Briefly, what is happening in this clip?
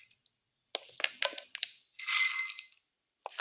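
Chopped nuts (hazelnuts and almonds) dropped by hand in handfuls onto cake batter in a metal cake pan.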